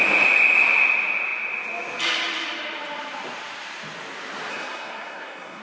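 Referee's whistle blown in one long steady blast of about two seconds, stopping play, over arena crowd noise and voices. A sharp knock comes just as the whistle ends.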